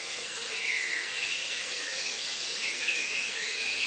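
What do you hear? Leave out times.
Birds calling and chirping over a steady background hiss.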